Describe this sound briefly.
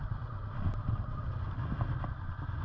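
Honda CB500F's parallel-twin engine running at low revs during slow-speed riding.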